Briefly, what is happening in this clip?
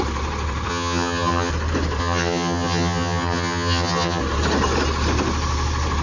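Autocar ACX refuse truck with a Heil Rapid Rail automated side arm working a trash cart: the heavy diesel-type engine runs steadily while the arm grabs and dumps the cart, with repeated clunks and knocks and hisses of the air brakes as the truck stops and pulls away.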